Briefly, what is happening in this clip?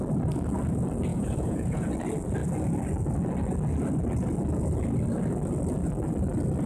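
Steady, loud roar of a jet airliner's engines and rushing air heard inside the passenger cabin during the climb.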